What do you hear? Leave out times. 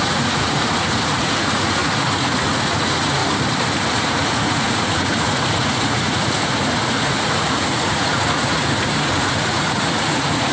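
Heavy rain falling, a steady, even hiss that holds constant throughout.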